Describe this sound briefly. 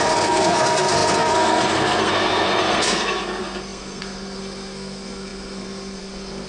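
A TV-4 benchtop lathe running through a thread-cutting pass, the cutter working the steel with a steady mechanical grind.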